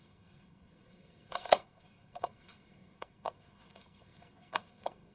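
Nikon Nuvis S APS compact film camera clicking mechanically as it is handled: a loud cluster of clicks about one and a half seconds in, then several sharp single and paired clicks.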